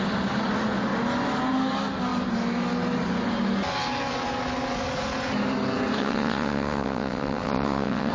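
Engines of several pre-1975 banger racing cars running together in a steady drone, with revs rising and falling near the end as they race.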